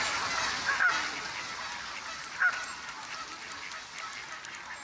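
Two short bird calls, one about a second in and another a second and a half later, over background noise that fades away during the first two seconds.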